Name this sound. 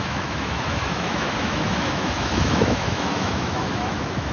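ocean waves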